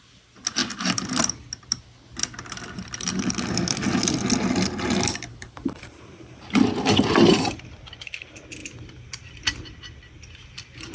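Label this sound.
marbles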